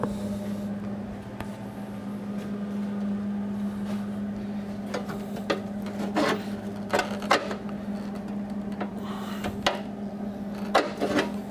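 MIG welder laying about ten brief tack welds on a new steel patch in a mower deck shroud, from about five seconds in, over a steady low hum.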